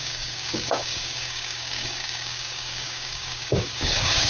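Spaghetti squash strands and black beans sizzling in a hot frying pan as they are stirred with a wooden spoon. The spoon knocks against the pan twice, and the sizzle turns much louder near the end.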